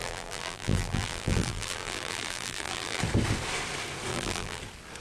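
Paper towel rubbing and rustling as it wipes excess silicone from around a rod holder on a plastic kayak deck, with several soft handling thuds.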